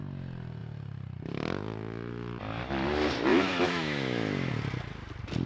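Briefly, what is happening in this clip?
Dirt bike engines revving up and down through the gears, the pitch climbing and dropping again and again.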